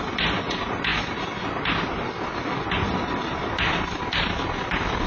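Chalk tapping against a blackboard while words are written by hand: about nine short, sharp clicks at irregular spacing, over a faint room hiss.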